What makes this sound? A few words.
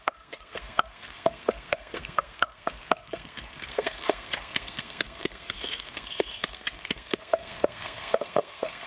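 knocking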